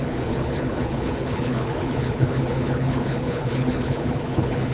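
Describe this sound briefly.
Colorless blender pencil rubbed on paper in small circular strokes: a faint, steady scratching over a low, steady hum.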